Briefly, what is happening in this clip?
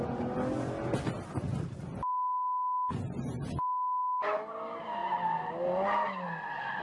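Car engine and road noise inside the cabin.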